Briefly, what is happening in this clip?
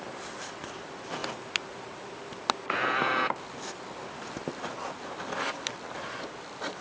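Handling noise from a handheld camera: scattered sharp clicks and a few short rustling, scraping bursts.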